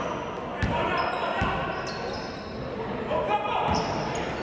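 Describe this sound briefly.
Basketball game in a gym: a ball bouncing on a wooden court with repeated sharp impacts, under steady echoing voices of players and spectators in the hall.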